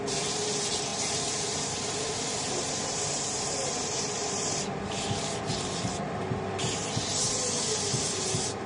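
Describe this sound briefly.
Sandpaper held against a wooden leg spinning on a wood lathe: a loud, steady sanding hiss over the lathe's hum, which wavers a little in pitch. The hiss drops out briefly several times as the paper is lifted off, and the hum carries on.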